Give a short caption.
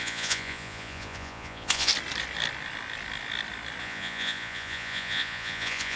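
K'nex sculpture's plastic gear train and small electric motor running, making a steady, fast rattling whirr, with a few sharp clicks; the loudest click comes just after a brief dip in level.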